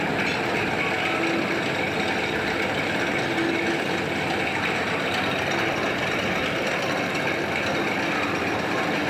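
Crankshaft forging press running steadily: a continuous mechanical hum from its electric motor, reduction gearbox and open spur gear train turning.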